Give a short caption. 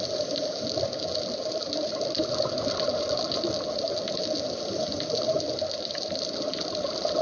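Steady underwater rushing noise picked up by a diving camera on a coral reef, with scattered faint clicks through it.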